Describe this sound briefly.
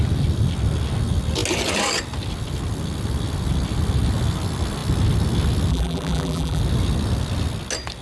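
BMX bike on stone paving: a steady rumble of tyres rolling, with a few sharp metallic clanks and knocks from the bike.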